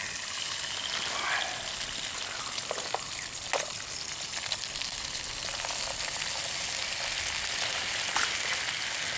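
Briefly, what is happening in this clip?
Eggs frying in a hot non-stick frying pan over a wood stove: a steady sizzle, with a few sharp clicks.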